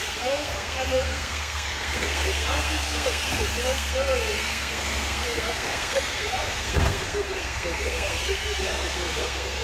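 1/10-scale RC short course trucks racing, their motors whining up and down as they speed up and slow down, with a single sharp knock about seven seconds in. Under it a steady low hum and indistinct voices.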